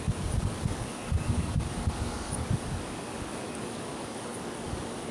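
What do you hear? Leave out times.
Outdoor woodland ambience.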